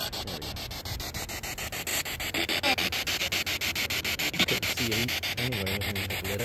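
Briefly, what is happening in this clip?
Spirit box (radio-sweep ghost box) scanning through radio stations: a steady hiss of static chopped into rapid, even pulses, with faint broken fragments of radio voices.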